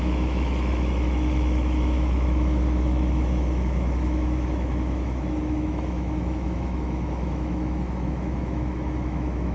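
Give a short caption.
A steady low engine-like rumble with a faint droning tone above it.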